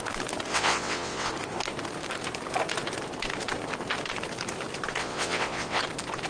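Wood fire crackling in a wood stove: faint, irregular sharp snaps and pops, a few each second.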